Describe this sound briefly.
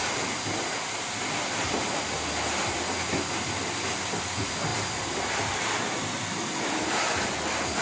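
Pet force dryer (high-velocity blower) running steadily, blowing air through its hose: a loud, even rush of air with a thin high motor whine.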